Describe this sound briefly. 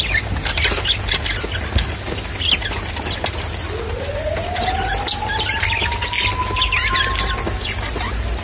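Budgerigars chirping and chattering in short, scattered high calls, coming in busier clusters now and then.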